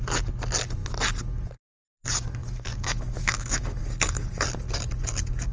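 Paper being torn by hand in little tears along the straight edge of an envelope tear template: a quick run of short, crisp rips, several a second, broken by a half-second gap about a third of the way in.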